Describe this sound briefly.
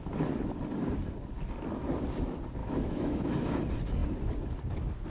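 Wind buffeting an action camera's microphone on a fast downhill run, over the low rumble and scrape of edges carving hard-packed snow.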